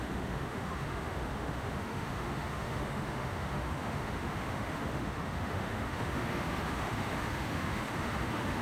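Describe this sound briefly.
Rainforest stream running over rocks.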